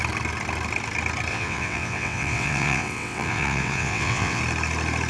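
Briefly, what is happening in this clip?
Diesel tractor engines labouring in a flooded paddy field, the engine note rising and falling several times as they pull through the mud.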